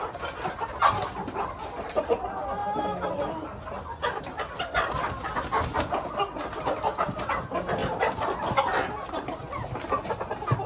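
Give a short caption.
A flock of chickens, hens and roosters together, clucking constantly in many overlapping short calls.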